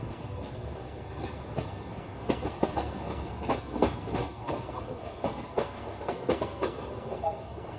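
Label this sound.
train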